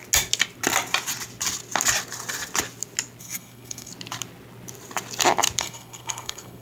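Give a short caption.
Clear adhesive tape being pulled off its roll and torn, with the paper of the squishy crinkling as the tape is pressed down: irregular crackles and short rips.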